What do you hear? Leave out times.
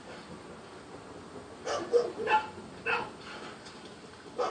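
A dog barking several times in short, sharp calls.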